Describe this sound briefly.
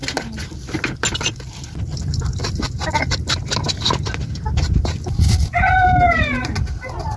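Outdoor yard sounds: scattered knocks and clatter over a low rumble.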